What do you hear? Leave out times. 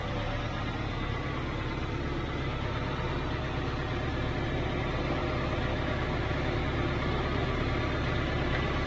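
Toyota MR2 Roadster's mid-mounted 1.8-litre four-cylinder engine idling steadily as it warms up after a cold start.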